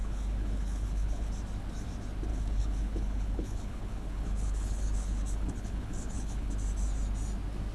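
Stylus scratching across a tablet surface in short, intermittent strokes while handwriting a word, over a steady low electrical hum.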